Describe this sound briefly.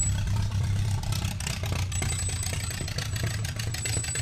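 Custom and hot rod car engines running at low speed as the cars roll past one after another, a low, steady exhaust rumble.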